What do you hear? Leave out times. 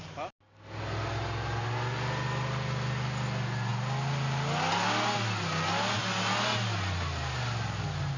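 Toyota 4x4 pickup engines revving hard, pitch rising and falling again and again, as the trucks climb a steep dirt bank. The sound breaks off abruptly several times and picks up again.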